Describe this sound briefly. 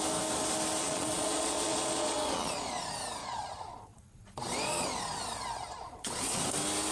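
Electric pressure washer's motor and pump running with the water jet hissing.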